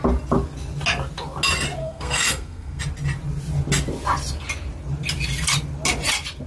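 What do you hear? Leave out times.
A metal spoon clinking, knocking and scraping against a metal pot in irregular strokes as ground tomato-chilli-garlic chutney paste is spooned into hot oil and stirred. A low steady hum runs underneath.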